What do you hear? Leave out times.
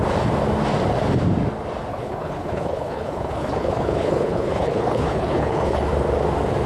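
Freight train of auto-rack cars rolling past, a steady rumble of steel wheels on rails.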